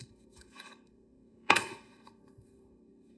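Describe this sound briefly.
Kitchen knocks and clinks.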